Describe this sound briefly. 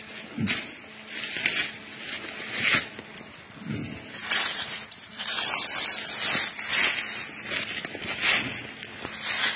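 Dry leaf litter and pine needles crunching and rustling irregularly under footsteps and a hand searching through them.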